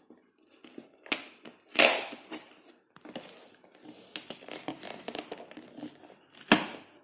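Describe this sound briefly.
Cardboard LEGO set box being torn open and handled: a few sharp rips of cardboard and tape.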